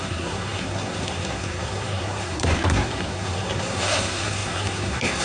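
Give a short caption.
Macaroni in tomato and meat sauce sizzling steadily in a frying pan.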